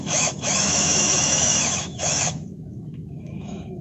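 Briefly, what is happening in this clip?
Cordless drill working in a broken engine-support-bracket bolt hole in an engine block. It runs in about half a dozen short trigger bursts.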